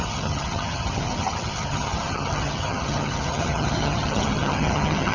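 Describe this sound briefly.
Heavy diesel lorry approaching slowly over a rough, waterlogged road.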